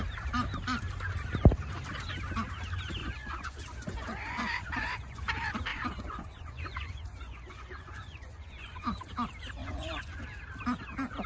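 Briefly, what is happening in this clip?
A flock of chickens clucking steadily as they feed.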